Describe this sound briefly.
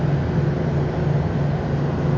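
A generator running with a steady low hum and a slight, even throb.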